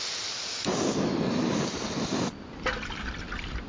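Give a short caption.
A backpacking gas canister stove hissing steadily.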